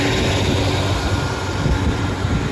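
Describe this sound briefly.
A train passing.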